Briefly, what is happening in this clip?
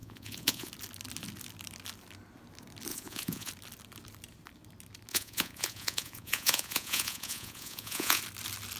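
Plastic courier bag crinkling and rustling as it is slit and torn open with a small knife, with many sharp crackles and snaps.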